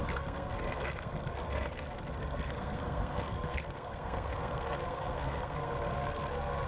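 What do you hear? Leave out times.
Wind rushing over a bike-mounted camera's microphone and road-bike tyres humming on asphalt at about 40 km/h, a steady unbroken noise with a low rumble under it.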